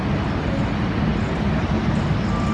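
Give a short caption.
Steady low rumble of airport concourse background noise.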